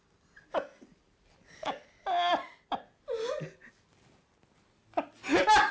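People giggling in short, breathy bursts, breaking into loud laughter about four and a half seconds in.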